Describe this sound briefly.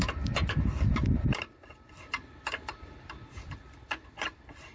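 A 10 mm metal spanner working a battery hold-down clamp nut loose, giving a run of irregular metallic clicks.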